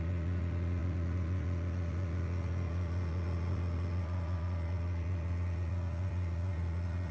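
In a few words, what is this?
motorboat engine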